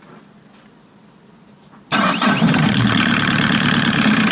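Solé Diesel marine diesel engine starting from cold: quiet for about two seconds, then it fires suddenly and runs on at a steady idle.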